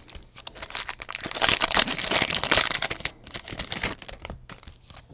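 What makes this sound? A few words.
card pack wrapper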